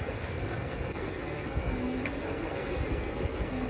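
Diced tofu and chili frying in oil on a large flat street-food pan: a steady sizzle over a low rumble.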